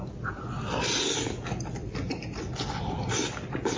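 A man eating up close: slurping and chewing a mouthful of chili-oil tripe shreds, with a hissing slurp about a second in and wet clicking mouth noises after it.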